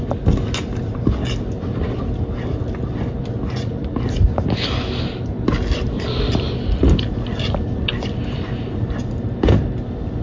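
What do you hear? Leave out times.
Spatula stirring thick melting cheese sauce in a stainless steel pot: a run of soft wet scrapes and small clicks, with a few louder knocks of the spatula against the pot.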